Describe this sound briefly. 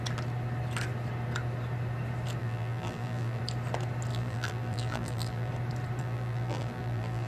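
Candy-coated chocolates (Smarties) being picked up and crunched, heard as scattered faint clicks and crunches over a steady low hum.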